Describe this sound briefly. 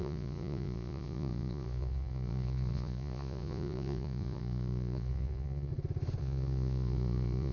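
Suzuki Gixxer motorcycle engine running at low speed on a rough dirt track, its sound swelling and dipping with the throttle.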